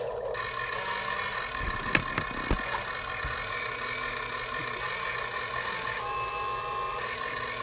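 A steady hum with two fixed whining tones, and a few sharp knocks about two seconds in from the camera being handled.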